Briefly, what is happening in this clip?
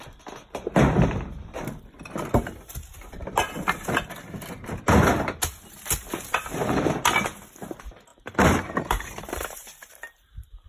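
Brick chimney being broken up with a long-handled hammer.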